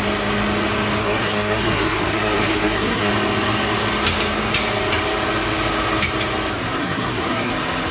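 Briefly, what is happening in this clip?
John Deere tractor's diesel engine running steadily.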